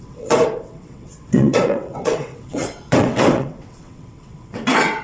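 A metal ladle clinks and scrapes against the side of a coated cooking pot as mallow stew is stirred. There are several short knocks, each ringing briefly, most of them between a half and three and a half seconds in and one more near the end.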